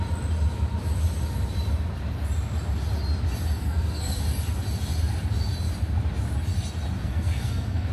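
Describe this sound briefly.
A Union Pacific manifest freight train's cars rolling past in a steady low rumble.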